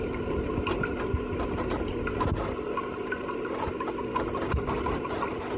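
Electric cooktop's cooling fan humming steadily while cooking oil is poured from a bottle into a pan, with two short dull thumps about two and a half and four and a half seconds in.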